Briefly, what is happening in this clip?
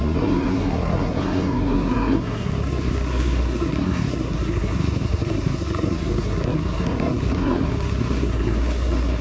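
Motorcycle engine running steadily while ridden, its pitch rising and falling with the throttle.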